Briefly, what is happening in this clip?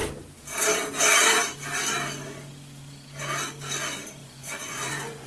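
Ball-bearing holder being pushed back and forth along a steel rail, the tight-fitting bearings rolling and rubbing on the metal in several rough strokes.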